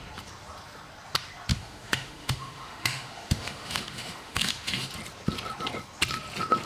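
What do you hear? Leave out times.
Hand-held stone pestle striking a flat stone grinding slab, crushing whole shallots and garlic cloves into wet ground chilli.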